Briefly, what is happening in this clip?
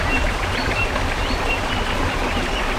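Outdoor nature ambience: a steady run of high, repeated chirps over a soft background hiss.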